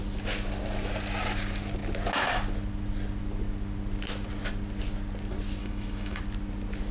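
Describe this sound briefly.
Paper and a hardcover book being handled.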